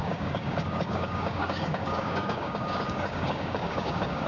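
Hydraulic demolition excavators breaking up a reinforced-concrete bridge: diesel engines running under a dense, continuous clatter of concrete and steel rebar being crushed and knocked down. A thin, steady high whine comes and goes around the middle.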